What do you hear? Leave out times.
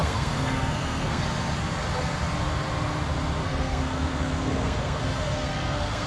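Hydraulic excavators working: a Cat 335 and a Volvo digging topsoil, their diesel engines giving a steady loud drone that rises and falls with load.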